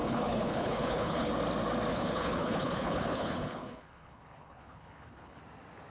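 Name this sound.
bus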